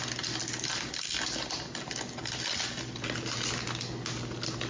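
Wrapper of a 2022 Bowman baseball retail card pack crinkling and crackling as it is torn open by hand, in a string of irregular crackles, the loudest about two and a half seconds in.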